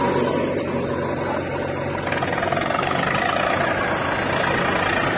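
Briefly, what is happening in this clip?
Diesel engines of a JCB 3DX backhoe loader and farm tractors running steadily.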